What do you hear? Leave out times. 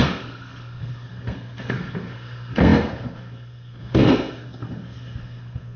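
Four sharp knocks at uneven intervals as push-in rivets are pressed home to fasten a rear diffuser under a car's bumper.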